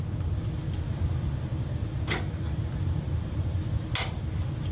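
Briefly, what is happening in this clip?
Aluminium foil ducting tape crinkling and crackling as it is handled and pressed around the bathroom fan's duct joint.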